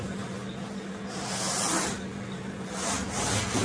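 Cardboard packing sheets and white flat-pack furniture panels rubbing and sliding against each other as they are pulled out of the box, with two longer scraping rustles, about a second in and near the end.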